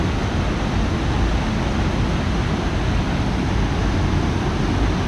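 Steady rush of a river cascading over rock ledges and down a small waterfall.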